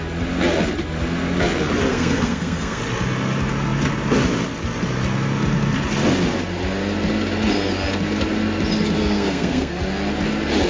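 Bandit wood chipper running under load as a log and branches are fed through, its engine pitch repeatedly dipping and recovering as the wood is chipped, with sharp cracks and snaps from the wood. Near the end the engine settles to a steady pitch.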